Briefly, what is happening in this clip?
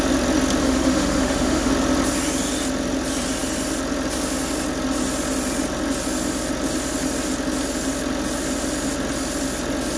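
Steady motor hum of a spray booth's extraction fan.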